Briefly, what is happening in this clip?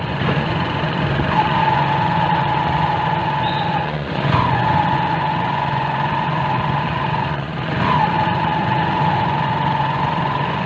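Small motorcycle engine running while riding, its pitch shifting up and down several times with throttle and gear changes.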